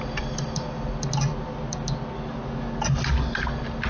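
Computer keyboard keys and mouse buttons clicking: a few scattered single clicks, then a quicker run of several near the end.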